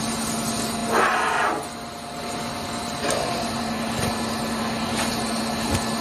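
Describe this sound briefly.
CNC lathe running with a steady machine hum as its spindle turns a metal bar.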